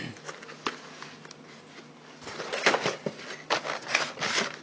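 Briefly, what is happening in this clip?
Clear plastic anti-static bag crinkling as a graphics card is unwrapped. Scattered rustles and clicks come first.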